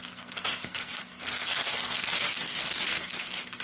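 A sheet of paper used under cookie dough crinkling and rustling as it is handled and smoothed on the counter, with a spoon scraping against it; loudest about halfway through, over a faint steady hum.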